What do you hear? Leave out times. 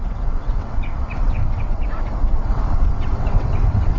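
Wind buffeting the microphone, an uneven low rumble.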